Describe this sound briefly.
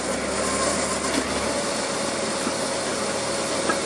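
Homemade PTO-driven hydraulic wood splitter running under load: the tractor's power take-off, geared up to drive a single-stage hydraulic pump at high speed, gives a steady mechanical whine while the splitter's ram works through oak rounds.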